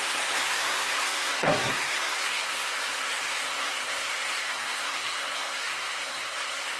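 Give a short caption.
Water poured into a hot skillet of bacon grease and cabbage, sizzling with a steady hiss that slowly dies down.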